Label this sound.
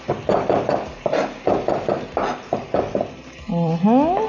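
knife chopping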